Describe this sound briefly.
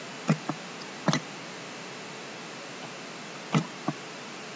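Computer mouse clicking.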